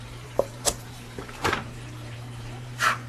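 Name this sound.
taping knife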